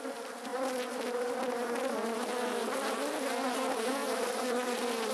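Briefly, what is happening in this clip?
Honeybees buzzing around an open hive: a loud, steady hum of many bees, with single bees passing close to the microphone in wavering pitch.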